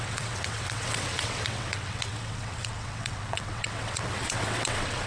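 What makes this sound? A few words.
crab shell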